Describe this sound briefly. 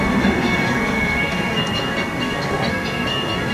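Freight train sounds.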